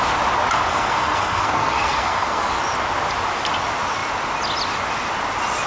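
Steady outdoor background hiss with a few faint, short bird chirps and a couple of light taps.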